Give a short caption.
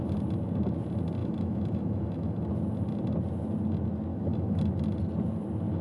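A car driving at low speed on a wet road: steady engine and tyre noise throughout.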